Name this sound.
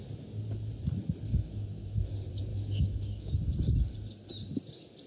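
bird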